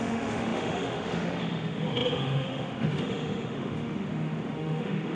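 Steady, echoing hubbub of a large indoor sports hall during a futsal game: faint players' voices and movement on the court blur into a continuous murmur, with a brief call a little past two seconds in.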